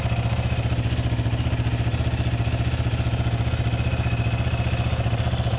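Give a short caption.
Yamaha Raptor 700 ATV's single-cylinder four-stroke engine idling steadily.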